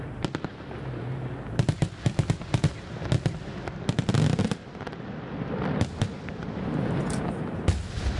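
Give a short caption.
Aerial fireworks display: a rapid, unbroken barrage of shell bursts, with sharp bangs packed close together over a continuous rumble.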